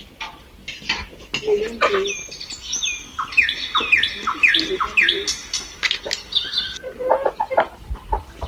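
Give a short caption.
Small birds chirping repeatedly in short, falling calls, faint, with soft clicks and rustles from dough pieces being handled on cloth.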